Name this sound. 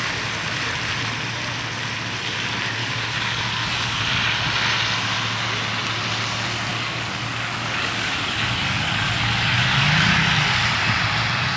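vehicle engine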